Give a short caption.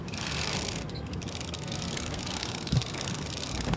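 Heavy canvas gaff mainsail rustling as it is hauled up by hand on its halyard through pulley blocks, over wind on the microphone.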